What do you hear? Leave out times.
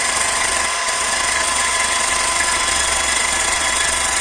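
Biax electric power scraper running steadily, its carbide blade stroking lightly over a surface plate to take down the high spots. A continuous buzzing whine made of several fixed tones.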